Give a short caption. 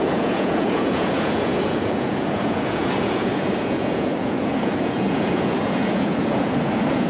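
Autorack freight cars of a CSX train rolling past close by: a loud, steady rumble and clatter of steel wheels on the rails.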